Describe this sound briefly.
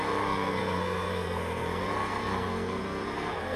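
Small gas chainsaw running and cutting branches, its engine speed dropping sharply several times under load and picking back up.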